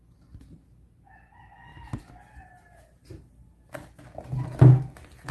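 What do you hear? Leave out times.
Paper and plastic packaging being handled on a wooden table: crinkling and rustling in several spells, with a few low knocks, as a holster is unpacked and an instruction sheet is unfolded.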